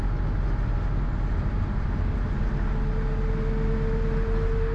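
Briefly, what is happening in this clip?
MAZ-103 city bus heard from inside the cabin while driving: steady engine and road noise.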